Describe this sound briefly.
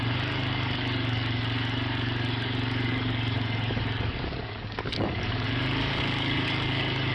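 Small vehicle engine idling.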